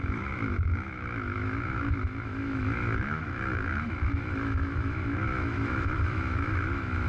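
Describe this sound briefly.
Race quad's engine heard from a camera mounted on the machine at speed, its pitch rising and falling with the throttle, over a loud rush of wind on the microphone. Scattered knocks come from the quad hitting bumps in the dirt track.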